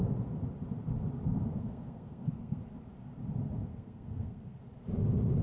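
Thunderstorm: rumbling thunder over steady rain, starting abruptly, with a louder rumble swelling about four and a half seconds in.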